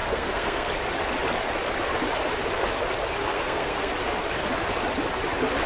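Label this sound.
river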